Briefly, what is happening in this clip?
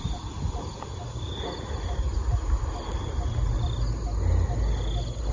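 Crickets and other insects droning steadily in a rice field.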